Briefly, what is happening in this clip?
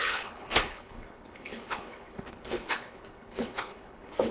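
Large kitchen knife cutting boneless raw chicken thigh into bite-sized pieces.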